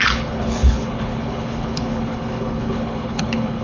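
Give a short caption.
Computer keyboard and mouse being worked.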